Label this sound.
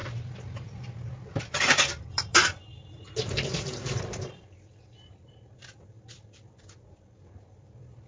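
tap water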